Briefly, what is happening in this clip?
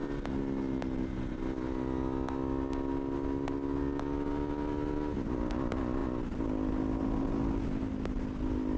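Motorcycle engine accelerating hard through the gears.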